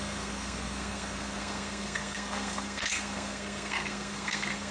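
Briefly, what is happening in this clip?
A few light clicks and taps of metal parts as a starter motor's armature is fitted into its field housing.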